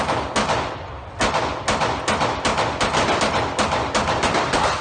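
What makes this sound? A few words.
gunshot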